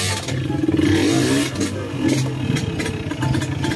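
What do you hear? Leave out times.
Trail motorcycle engine revving up and down while riding over rough, rocky ground, with repeated knocks and rattles from the bike and the rocks.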